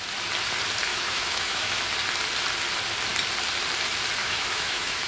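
A steady, even hiss that starts abruptly and holds at one level.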